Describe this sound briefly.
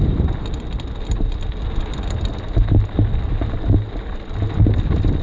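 Wind buffeting the microphone while moving at speed, a rough, low roar.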